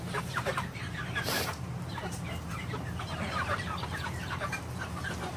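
A flock of Cornish cross broiler chickens calling, with many short calls overlapping throughout. A steady low hum runs underneath, and there is a brief rustling noise about one and a half seconds in.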